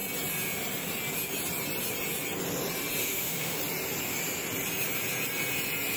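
Hand-held angle grinder grinding steel, a steady high-pitched grinding noise.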